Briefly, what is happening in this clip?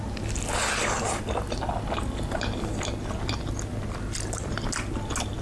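Close-miked eating sounds: chewing and biting through chicken leg curry with rice and raw onion eaten by hand, with frequent crisp crunches and mouth clicks.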